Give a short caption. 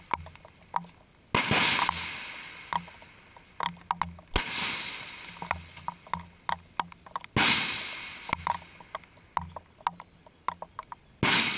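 Centrefire rifle shots on a firing line: about a dozen at irregular intervals, each with a short echoing tail, and quieter sharp clicks in between.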